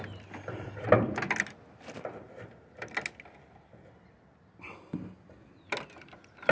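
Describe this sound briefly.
A small socket ratchet clicking in quick runs as a 10 mm bolt on a brake master cylinder bracket is tightened.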